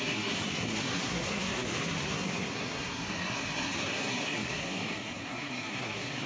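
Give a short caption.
Ocean waves crashing and washing ashore: several sampled wave crashes overlap into a continuous rush, each panned to its own place in the stereo field.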